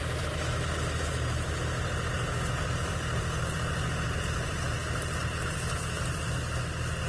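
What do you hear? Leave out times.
Two small diesel farm tractors running under load, hitched one ahead of the other, hauling a heavily loaded sugarcane trolley. A steady low engine drone that slowly fades as they pull away.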